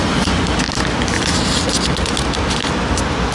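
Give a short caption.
Origami paper being folded and creased by hand: irregular sharp crackles and clicks as fingers press and smooth the folds.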